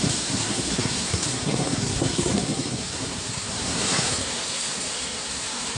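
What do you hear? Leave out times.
Wind rushing over the microphone in gusts, with a steady hiss behind it.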